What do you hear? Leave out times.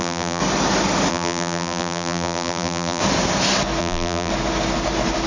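Diesel engine of a Liebherr LRB125 piling rig running steadily, a continuous hum with a few held tones.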